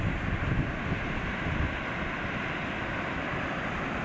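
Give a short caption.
Crude oil spraying under pressure from an illegal tap in an oil pipeline, a steady, loud rushing hiss, with wind buffeting the microphone.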